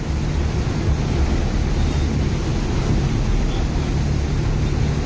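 Steady loud rushing noise of wind and heavy rain buffeting the microphone, with a low rumble underneath.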